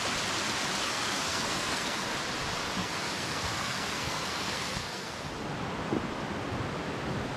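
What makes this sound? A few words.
stream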